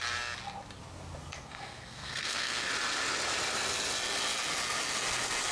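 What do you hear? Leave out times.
Toy electric train running on Marx O34 tinplate track: a Lionel 246 steam locomotive's motor and wheels make a steady running noise.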